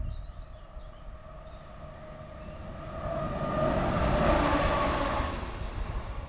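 Vossloh G1206 diesel-hydraulic locomotive running light past at close range. Its engine and wheels swell in from about three seconds in, are loudest around four to five seconds, then fade as it moves away.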